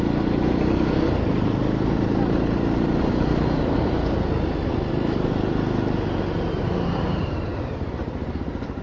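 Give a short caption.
Yezdi Roadster's 334 cc single-cylinder engine running at low speed in slow street traffic.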